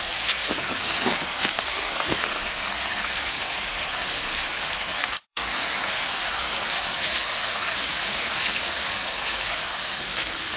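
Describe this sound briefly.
Dry fallen leaves rustling and crunching underfoot as a cat and a person walk through a thick leaf layer, a steady rushing hiss with soft irregular crunches.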